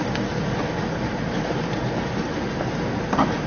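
Coconut oil sizzling steadily under a glass lid in a pan on a hot stove, with three test popcorn kernels in it that have not popped yet. A single brief knock about three seconds in.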